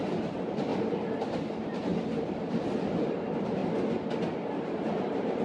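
A 1930s-era New York City subway car running at speed, heard from inside the car: a loud, steady rumble of wheels and running gear, with occasional clicks from the rails.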